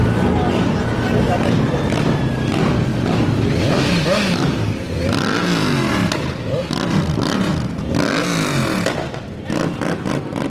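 Motorcycle engines revving repeatedly, their pitch rising and falling, with people's voices shouting and talking over them.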